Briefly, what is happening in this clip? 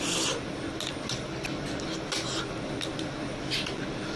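Close-up eating sounds of river snails.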